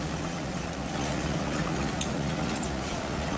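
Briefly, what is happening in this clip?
Engines of WWII US half-tracks running at low speed as the vehicles drive past one after another, a steady low hum.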